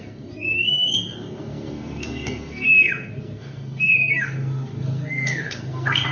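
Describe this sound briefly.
White-rumped shama (long-tailed murai batu) singing: a varied run of short whistled notes that slide up and down, mixed with short harsh notes.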